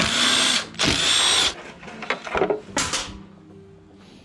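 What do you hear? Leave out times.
Cordless impact wrench running in about six short bursts, undoing the front axle of a motorcycle.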